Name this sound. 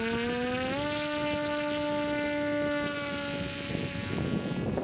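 model airplane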